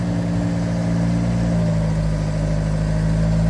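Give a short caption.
A short knock.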